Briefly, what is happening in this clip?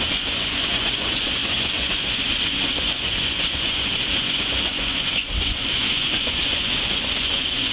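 Loaded tank wagons of a freight train rolling slowly past, steel wheels clacking over the rail joints with a steady high-pitched ring over the rolling noise.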